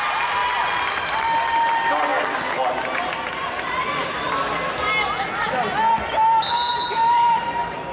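Voices of players and spectators carrying through an indoor gym between volleyball rallies, with short sneaker squeaks on the hardwood court.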